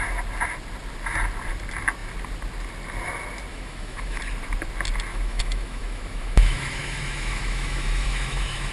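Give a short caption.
Low wind rumble on a helmet-mounted camera microphone, with scattered small clicks and rustles of handling.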